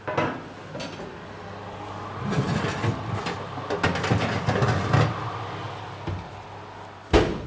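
Kitchen clatter: knocks and rattling of pots, dishes and utensils on a worktop, busiest in the middle, with one sharp knock near the end.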